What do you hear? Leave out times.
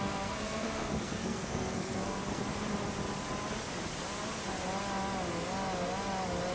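ARDC midget race car's Gaerte 166 ci four-cylinder racing engine at full race pace, heard from the in-car camera with heavy wind noise.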